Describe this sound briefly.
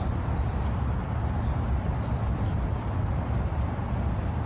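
Outdoor ambience: a steady low rumble.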